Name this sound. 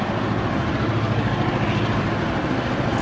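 diesel locomotive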